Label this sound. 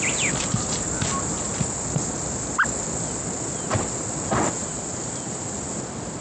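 insects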